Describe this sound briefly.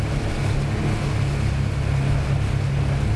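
Honda 40 hp four-stroke outboard driving the boat under way, a steady low engine rumble mixed with wind buffeting the microphone and water rushing past.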